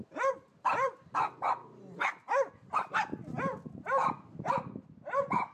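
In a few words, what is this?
dog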